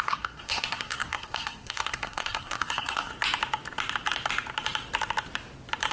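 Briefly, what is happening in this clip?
Fast continuous typing on a Matrix Noah keyboard with Swagkeys Luminous switches, an aluminium plate and PBT keycaps.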